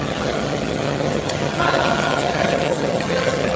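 Spectator crowd chattering in a reverberant sports hall, with one raised voice calling out about halfway through.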